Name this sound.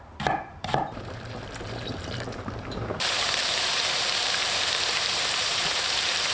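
frying meat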